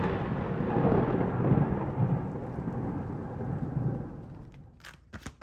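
Thunder rumble with rain, fading away over about five seconds. Near the end come a few sharp clicks of tarot cards being handled.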